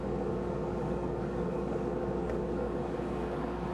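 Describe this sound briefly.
Woodshop dust collector running steadily with a loud, even whoosh and hum.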